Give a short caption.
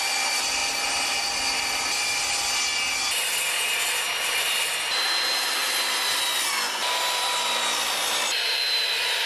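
Electric compound miter saw running and cutting through a wooden board.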